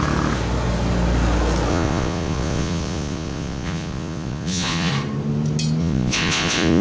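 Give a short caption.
Hollow square steel tubes clanking and knocking as fence balusters are set against a steel spacer block and tapped into place, with short bursts of crackling from stick-welding tack welds.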